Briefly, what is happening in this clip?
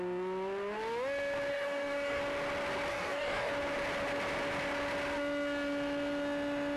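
Model airplane's motor and propeller, close to the onboard camera, throttling up for takeoff.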